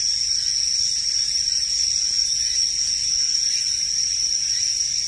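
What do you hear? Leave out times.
Crickets singing at night.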